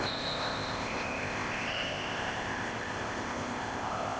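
Indoor wave pool: machine-made waves breaking and churning in the shallow end, a steady loud wash of water echoing in a large hall, with a couple of brief high cries about a half and one and a half seconds in.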